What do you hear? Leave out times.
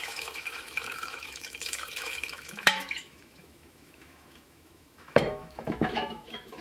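Water poured from a copper kettle into a metal pail of dried apricots.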